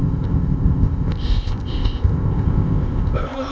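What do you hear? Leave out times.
Steady low road and engine rumble inside a moving car's cabin.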